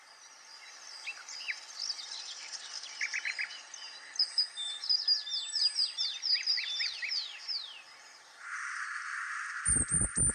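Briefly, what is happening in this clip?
Many birds chirping: runs of short repeated chirps and quick downward-sweeping calls.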